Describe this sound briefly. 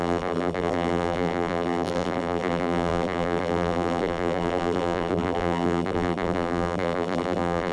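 R32 subway car running at speed on elevated track, heard from inside the lead car: a continuous rumble of steel wheels on rail with quick clickety-clack over the rail joints and a steady hum underneath.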